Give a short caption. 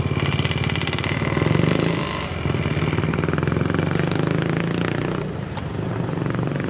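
Motorcycle engine running with a fast, even pulsing.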